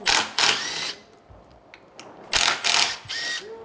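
Short, loud bursts of hand-tool work on the bottom of a wooden door frame, with some metallic ringing: two bursts near the start and three more a little past halfway.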